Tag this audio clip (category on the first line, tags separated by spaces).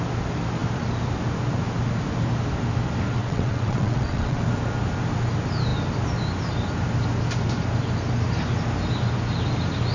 Sound effects > Animals
cricket outside traffic